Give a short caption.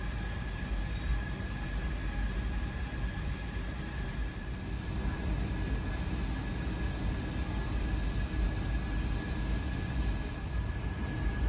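Cabin noise inside a Boeing 757-200 with Rolls-Royce RB211 engines: a steady, loud low rumble of the engines and airframe.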